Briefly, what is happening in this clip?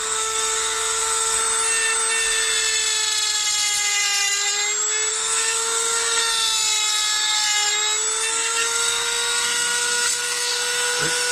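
Dremel rotary tool running at high speed with a steady high whine, its small bit cutting a hole through a plastic earmuff cup for a headset speaker wire.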